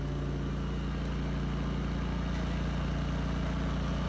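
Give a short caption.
Cub Cadet 106 garden tractor's Kohler engine running steadily at working speed while it mows grass with the deck engaged. The loudness swells and dips slowly a couple of times.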